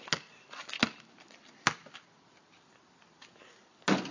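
Basketball bouncing on a concrete driveway as it is dribbled: three sharp bounces less than a second apart. Near the end comes a louder hit as the shot reaches the backboard and rim.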